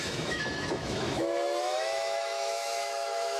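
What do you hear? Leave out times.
Narrow-gauge steam locomotive running close by with clanking and wheel clatter.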